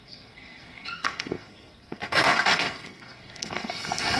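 A woven plastic sack rustling and crinkling as it is handled, with a sharp click about a second in and a louder crackling burst about halfway through.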